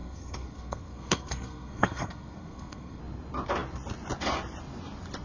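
A sheet of calendar paper being folded and creased by hand for origami: faint rustling with two sharp crackles about a half and one and a half seconds in, then a longer crinkling rustle a little past the middle.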